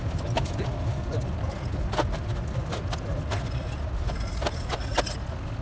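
Sharp metal clinks and knocks, irregular and a dozen or so, as a truck gearbox casing and its bearing flange are handled and set down on a metal tray, over a steady low rumble.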